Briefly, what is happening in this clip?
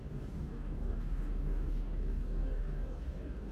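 Steady low rumble of ambient room noise in a large underground salt-mine chamber, with no distinct events.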